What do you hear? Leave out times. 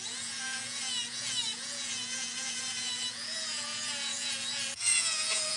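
Flexible-shaft rotary tool running with a steady whine as it sands and grinds the wooden frames of a model ship hull.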